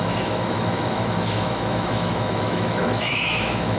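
Steady low room hum with a few constant faint tones, and a short hiss or rustle about three seconds in.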